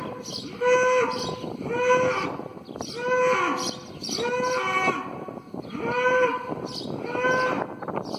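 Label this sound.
cattle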